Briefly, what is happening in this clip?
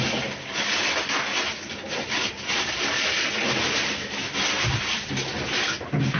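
Crackly rustling and light handling knocks as bread is laid out on an open electric sandwich toaster.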